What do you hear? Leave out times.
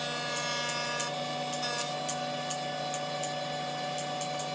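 Industrial thickness planer running steadily with a hum of constant tones as a hardwood block is fed through its cutter head.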